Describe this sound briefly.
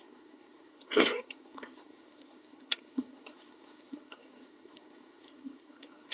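Eating sounds of a person eating rice by hand: faint clicks of chewing and mouth noises.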